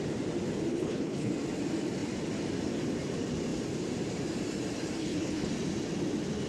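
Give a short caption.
Intercity passenger coaches behind an EU07 electric locomotive rolling into a station on the near track: a loud, steady rumble of wheels on rails.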